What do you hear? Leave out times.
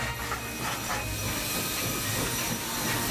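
Steam locomotive and its carriages running, with a steady rumble and hissing steam.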